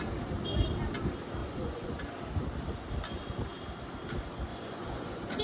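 A metal spatula scraping and tapping against a large flat iron pan about once a second as a big batch of curry is stirred over the flame, over a steady low rumble. Near the end comes a brief high-pitched chirping sound.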